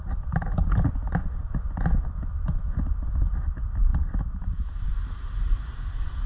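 Footsteps on a dirt trail littered with dry bamboo leaves, about two steps a second over a low rumble. About two-thirds through, this gives way suddenly to the steady rush of a stream spilling over a small stone weir.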